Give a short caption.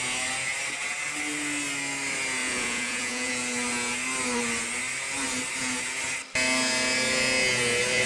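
Angle grinder with a cutting disc cutting through rusted steel in a car's rear wheel arch, a loud continuous grinding hiss whose motor pitch wavers as the disc bites.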